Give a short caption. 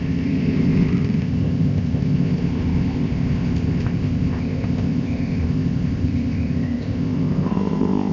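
Steady low rumble of street traffic, with motorcycle and car engines running.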